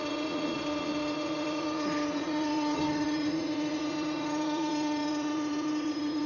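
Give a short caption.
Hydraulic guillotine shearing machine powered up and idling: a faint, even electric hum with one strong low tone and fainter higher tones above it.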